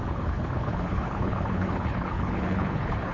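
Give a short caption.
Steady low rumble of night-time outdoor background noise.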